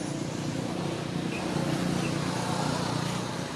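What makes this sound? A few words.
engine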